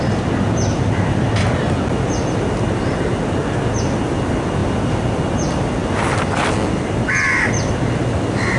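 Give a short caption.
Crows cawing.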